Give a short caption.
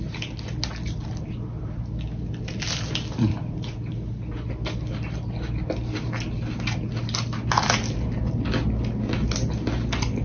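Chewing a mouthful of smash burger taco, with scattered crisp crunches from the fried tortilla shell.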